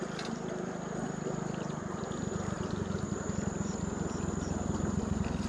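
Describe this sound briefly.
River water flowing steadily past the bank.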